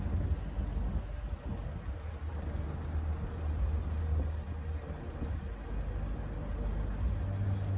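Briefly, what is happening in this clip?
Lifting machinery of a vertical-lift road bridge running steadily as the span rises, a low hum under a gusty rumble that swells and dips irregularly.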